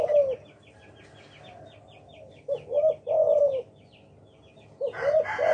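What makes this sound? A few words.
dove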